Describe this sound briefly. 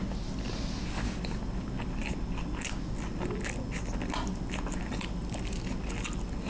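Close-miked chewing and crunching of a mouthful of food, with irregular sharp crackles scattered throughout.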